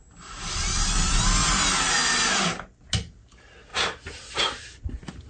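Cordless drill driving a Euro screw through a drawer slide into the cabinet side. It runs for about two and a half seconds with its motor pitch wavering, then stops. A few light clicks and knocks from handling the drill and slide follow.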